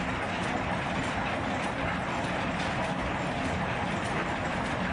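Several antique stationary engines running at once, a loud steady mechanical clatter of rapid irregular knocks and exhaust pops.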